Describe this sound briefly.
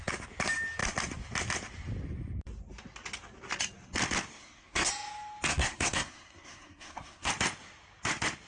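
Pistol-caliber carbine shots fired in rapid pairs and short strings during a USPSA stage, with short pauses between strings. A short metallic ring follows a shot a couple of times, as from a steel target being hit.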